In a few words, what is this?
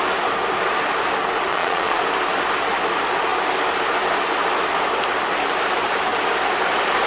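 ambience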